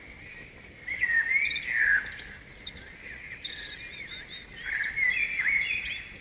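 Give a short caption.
A songbird singing at night.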